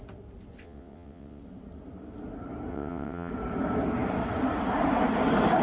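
Jet engine noise from a formation of Blue Angels F/A-18 jets flying toward the listener, swelling steadily louder and brighter from about two seconds in as they close overhead.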